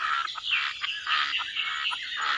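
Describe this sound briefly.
Pond ambience: a dense chorus of frogs with birds chirping over it, many overlapping short calls and a steady underlying trill.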